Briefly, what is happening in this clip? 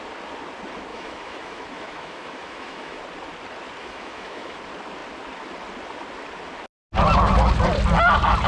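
A shallow stream running steadily over stones.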